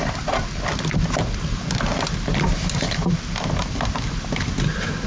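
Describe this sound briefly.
Hands fitting a motorcycle alarm module and its wiring back into place under the battery: scattered small clicks and taps of plastic and wires being handled.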